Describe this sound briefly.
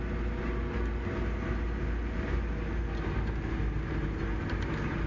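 Forage harvester chopping corn, heard from inside the cab: a steady, unbroken machine drone with a constant hum, and a few faint ticks.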